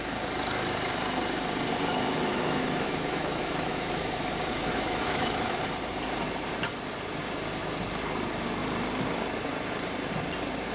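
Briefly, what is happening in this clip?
Wood lathe running, with a hand-held turning chisel cutting into the spinning wooden blank: a steady scraping hiss of the cut over the machine's running.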